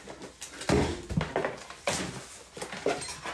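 Cardboard packing being handled inside a shipping box: irregular rustling and scraping of cardboard, with a sharp thump about half a second in as the loudest sound.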